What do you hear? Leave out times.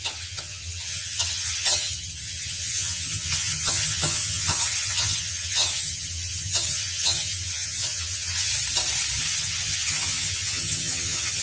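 Shredded jackfruit sizzling in hot oil in a wok while a spatula stirs it, scraping and tapping against the pan at irregular moments over a steady frying hiss.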